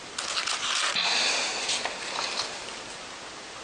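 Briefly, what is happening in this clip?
Paper pages of a ring-bound planner turned by hand: a scattering of short rustles and flicks.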